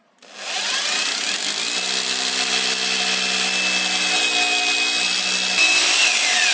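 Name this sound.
hammer drill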